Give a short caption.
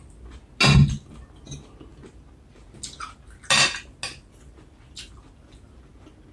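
A spoon clinking against a plate.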